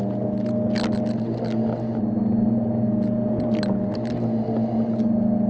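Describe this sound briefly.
Shark upright vacuum cleaner running steadily with a loud motor hum.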